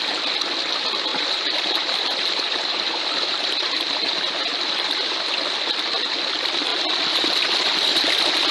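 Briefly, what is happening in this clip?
Shallow stream spilling fast over rocks and sticks in a small cascade, a steady rush of water close to the microphone.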